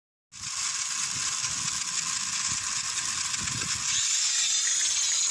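Small battery-powered electric motors and gearing of homemade model tractors running under load, a steady high buzz with irregular low knocks beneath, starting about half a second in and getting a little louder about four seconds in.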